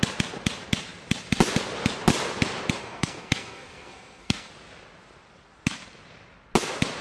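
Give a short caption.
Aerial firework shells bursting in rapid succession, many sharp bangs each with an echoing tail.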